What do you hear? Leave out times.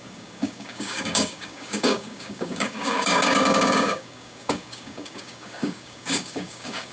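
A puppy playing with brown paper and a cardboard mailing tube.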